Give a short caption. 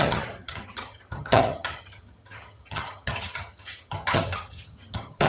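Football passed repeatedly against a wall with the instep.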